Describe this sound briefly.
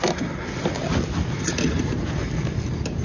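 Irregular knocks, clicks and rustling as gloved hands handle a carp in a wire-mesh landing net to unhook a jig, over a low rumble of wind on the microphone.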